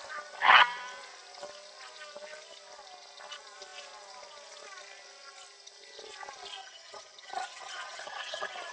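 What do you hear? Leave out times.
CO2 laser cutter's gantry motors whining as the laser head moves, the pitch gliding up and down as the head speeds up, slows and changes direction.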